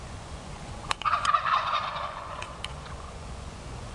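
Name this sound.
wild turkey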